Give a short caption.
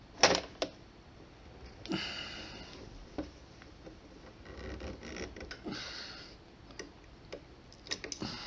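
Small metal clicks and clinks from a Willcox & Gibbs automatic tension assembly and a small hand tool as the stuck tension is pried at.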